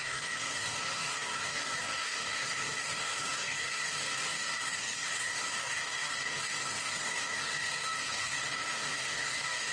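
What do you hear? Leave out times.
Charnwood W730 14-inch bandsaw ripping a length of wood fed along its fence: a steady high whine over the hiss of the blade cutting.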